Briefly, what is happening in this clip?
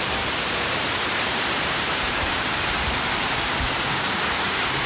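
A waterfall's steady rush of falling water, an even hiss with no change in level.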